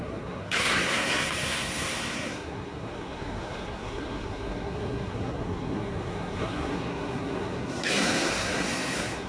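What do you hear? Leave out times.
Rushing, splashing water like surf.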